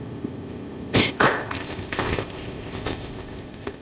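A bow shot at a white-tailed buck: a sharp snap of the released bowstring about a second in, a second sharp smack a quarter second later as the arrow hits, then irregular crashing and rustling through snowy brush for a couple of seconds as the deer bolts.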